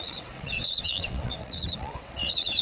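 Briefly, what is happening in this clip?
Royal terns and a beach flock calling: rapid, short, high chirping notes in quick clusters of three or four, again and again, over a low rumble.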